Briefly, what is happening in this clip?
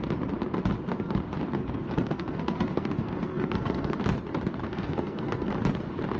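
Aerial fireworks shells bursting in a dense, continuous barrage: rapid overlapping bangs and pops over a steady low rumble, with no pause.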